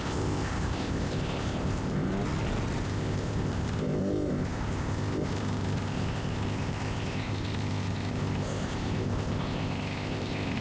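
Many dirt bike engines running together in a dense, steady drone, with a few short revs rising out of it.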